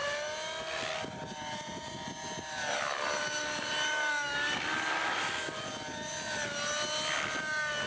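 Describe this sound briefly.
Align T-Rex 600 Nitro RC helicopter flying aerobatics: its two-stroke glow engine and rotors make a continuous whine whose pitch keeps rising and falling as the throttle and blade pitch change through the manoeuvres.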